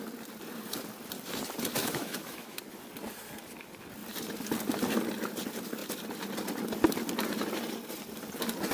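Steel hardtail mountain bike riding over a rocky singletrack: tyres crunching on stones, with frequent rattles and knocks from the bike and one sharp knock about six and a half seconds in.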